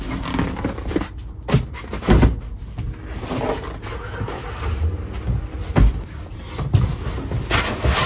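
Camper dinette cushions being handled and set into place: several dull thumps, the loudest about two and a half seconds in, with rustling of handling between them.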